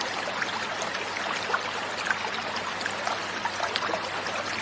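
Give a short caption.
Shallow rocky stream running steadily over stones, with scattered small splashes and clicks as stones are shifted in the water.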